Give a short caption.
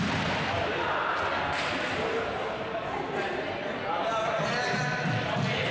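Balls being kicked and bouncing on a sports-hall floor: several separate thuds that echo around the large hall, over the chatter of a group of young people.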